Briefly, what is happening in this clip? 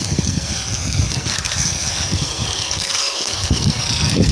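RC rock crawler car driving over rough ground, with irregular low knocks and crunches throughout over a faint steady high hum.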